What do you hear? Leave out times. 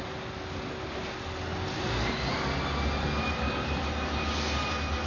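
Heavy concrete truck's diesel engine running steadily.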